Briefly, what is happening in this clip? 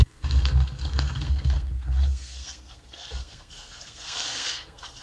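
A soap-lathered natural sea sponge being worked and squeezed by hand in a sink of sudsy water.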